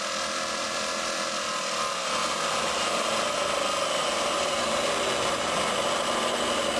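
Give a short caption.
Sun 506 distributor tester running, spinning a Motorcraft distributor with a steady mechanical whine.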